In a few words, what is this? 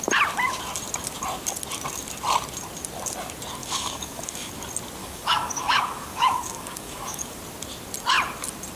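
dog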